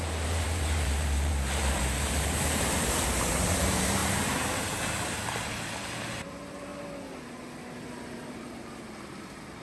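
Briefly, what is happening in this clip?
A vehicle driving through deep water at a ford: the engine runs with a low hum under a loud rush of splashing water.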